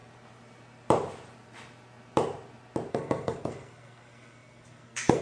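Felt-tip marker tapped down onto paper on a desk to make dots: sharp, separate taps, with a quick run of about five near the middle.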